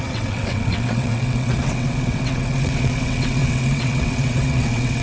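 Go-kart engine idling steadily, with one sharp knock near the end.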